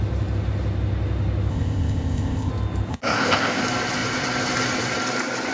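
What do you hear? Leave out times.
A boat engine drones low.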